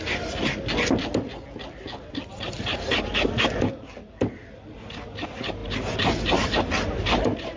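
A large knife cutting up a cobia on a wooden board: scraping and slicing through flesh and bone, with repeated sharp knocks of the blade on the wood. A few short pitched calls sound in the background.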